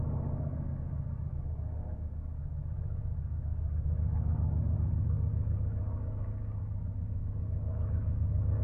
While preparing to launch skydivers an old bi-plane circles overhead the sound of the slow-revving engine echoes from the hills and surrounding landscape. MixPre 6 II 2 x Sennheiser MKH 8020s
England, United Kingdom, 17 June 2018